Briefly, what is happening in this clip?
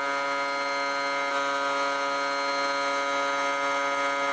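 Sandblasting in a blast cabinet: the blast gun hisses as it sprays abrasive grit onto a rusty forged hatchet head to strip the rust, over a steady machine hum. The hum's pitch shifts a few times.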